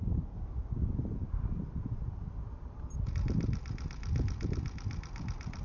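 Camera shutter firing in a continuous high-speed burst of about eight frames a second, starting a little past halfway, as the camera fills its buffer. A low, uneven rumble of wind on the microphone runs underneath.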